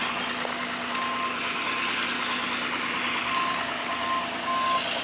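Skid steer engine running steadily, with a backup alarm that starts about a second in and repeats high, even beeps.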